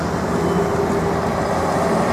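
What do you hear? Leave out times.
Street traffic noise: a large vehicle's engine hums steadily.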